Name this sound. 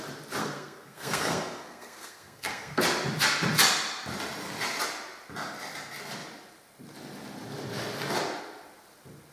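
filling knife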